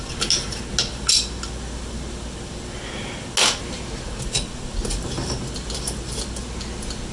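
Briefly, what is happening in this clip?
Scattered clicks and clacks of hands handling a car alternator's plastic and metal rear parts at the rectifier and regulator.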